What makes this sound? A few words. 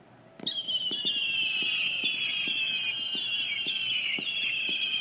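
fireworks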